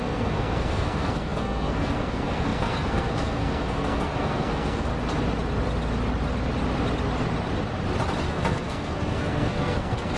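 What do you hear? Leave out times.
Cabin sound of a 2012 Gillig Low Floor hybrid bus (Cummins ISL9 diesel with Voith DIWAhybrid drive) under way: a steady, loud engine and road rumble with brief held drivetrain tones coming and going. Scattered short knocks and rattles sound through it.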